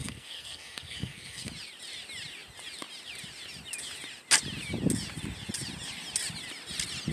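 Many small birds chirping continuously, a dense stream of short, quick, falling chirps, over a steady rush of the fast-flowing, flood-swollen river. A few low rumbles swell up, and there is one sharp click about four seconds in.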